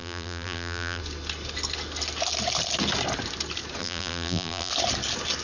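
Light clicks and rattles of pliers and a lure's treble hook being worked free of a caught fish's mouth, scattered through the second half, over a steady low hum.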